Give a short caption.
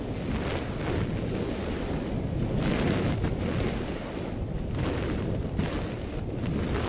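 Wind buffeting the microphone of a goggle-strap-mounted action camera on a fast ski descent, with the scrape and hiss of ski edges on packed snow swelling again and again as the skier turns.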